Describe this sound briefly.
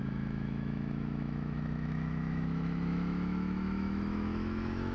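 Ducati Streetfighter V4's V4 engine pulling under steady acceleration, its pitch rising slowly.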